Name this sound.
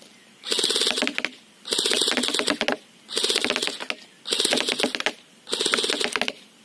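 airsoft gun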